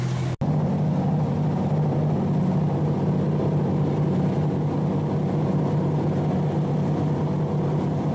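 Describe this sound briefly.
A fishing boat's engine running at a steady drone under the rushing, churning water of its wake and bow spray.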